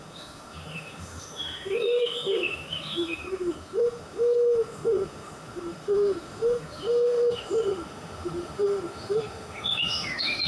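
A pigeon cooing faintly in a repeated run of short low notes, with a few small-bird chirps about two seconds in and again near the end, over a faint steady hum.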